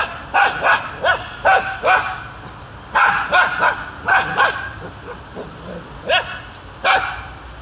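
Small dog barking repeatedly at a Canada goose: sharp barks in quick runs of about two to three a second, a short lull, then a few spaced barks near the end.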